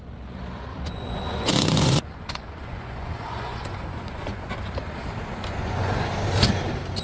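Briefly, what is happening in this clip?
Cordless drill-driver spinning Torx screws out of a car door panel in short bursts.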